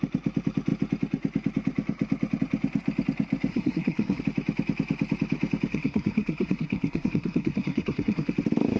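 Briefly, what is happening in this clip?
Bajaj Pulsar NS200's single-cylinder engine idling through a newly fitted SC Project aftermarket slip-on exhaust.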